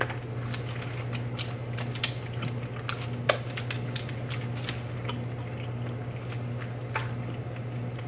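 Close-up chewing with scattered wet mouth clicks and lip smacks as a mouthful of seafood boil is eaten and sauce is licked off the fingers, over a steady low hum.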